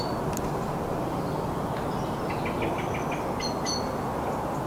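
Outdoor ambience: a steady rushing noise with a few short, high bird chirps over it.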